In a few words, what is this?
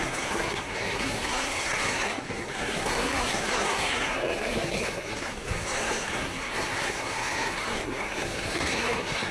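skis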